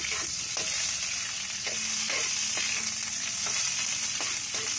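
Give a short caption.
Food sizzling steadily in hot oil in a wok over a wood fire, with a metal spoon scraping and knocking against the pan in sharp, irregular ticks as it is stirred.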